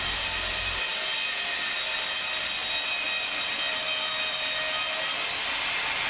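Wimmer BN 110 band sawmill cutting through timber: a steady sawing noise with a faint even whine. A low hum underneath stops about half a second in.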